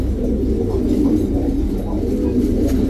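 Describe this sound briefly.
Domestic pigeons cooing, a continuous run of low, warbling coos repeating one after another.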